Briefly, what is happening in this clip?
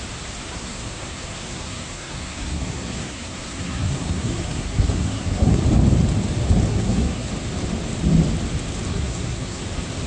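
Steady rain falling.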